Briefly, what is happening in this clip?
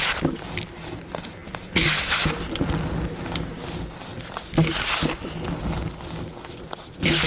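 Hands crushing and crumbling clumps of packed baking soda.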